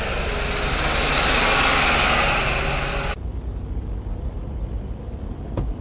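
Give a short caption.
Road and engine noise inside a car, picked up by dash-cam microphones.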